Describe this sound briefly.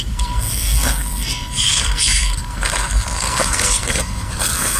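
Small RC crawler driving over dry stony ground: gravel and pebbles crunching and clicking under its tyres in irregular bursts.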